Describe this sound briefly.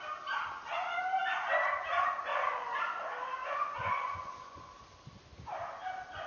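A pack of beagles baying in full cry on a swamp rabbit's track, many voices overlapping.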